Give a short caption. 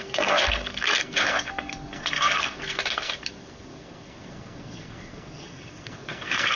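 Clam shells clattering and scraping against each other and a clay cooking pot as a wooden spoon stirs them. The clattering comes in bursts.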